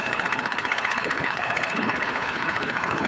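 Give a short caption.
Two-wheel walking tractor's single-cylinder diesel engine running under load with a rapid, steady putter of firing strokes as it drags a trailer of rice sacks through deep mud. The engine note shifts in pitch a couple of times.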